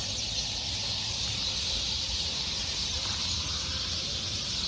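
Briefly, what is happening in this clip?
Birds calling and chirping faintly in the background over a steady low rumble.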